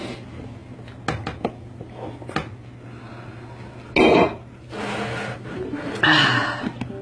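Handling noise before playing. There are scattered small clicks and knocks, a loud sharp knock about four seconds in, and a couple of breathy rustles, all over a faint steady low hum.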